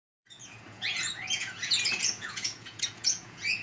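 Several small caged birds chirping in quick, high, sliding calls, which start about a second in.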